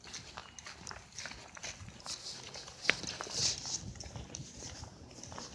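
Footsteps on asphalt pavement, with the rustle and bumps of a handheld phone being carried while walking. There is a sharp click about three seconds in.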